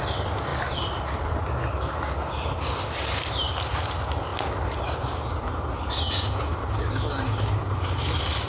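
Steady high-pitched drone of insects, one unbroken tone, with a few faint short chirps over it.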